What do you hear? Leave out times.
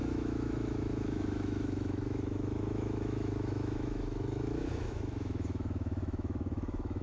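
Dirt bike engine running while under way, its note dipping and climbing again several times as the revs change.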